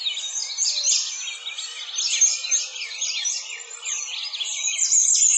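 A chorus of many birds chirping at once, quick high overlapping calls with no pause between them, growing louder near the end.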